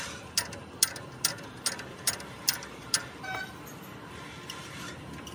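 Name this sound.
ratchet wrench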